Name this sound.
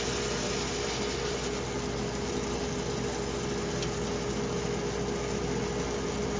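machine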